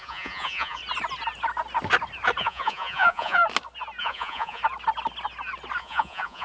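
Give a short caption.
A flock of meat chickens clucking and squawking continuously as they are caught and handled. Scattered sharp knocks run through it.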